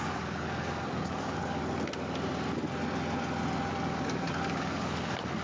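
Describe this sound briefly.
Porsche 911 SC's air-cooled 3.0-litre flat-six idling steadily.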